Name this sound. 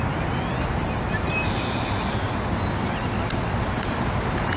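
ambient noise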